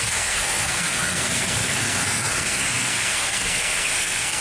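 Steady, even rushing hiss of the ride's rainforest water effects, like heavy rain or a waterfall.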